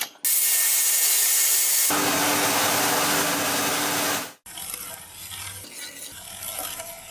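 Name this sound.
quenching metal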